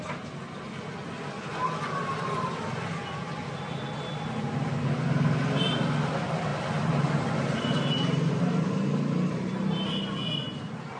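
Low engine rumble of a passing vehicle, swelling through the middle and easing off near the end, with a few faint, short, high bird chirps.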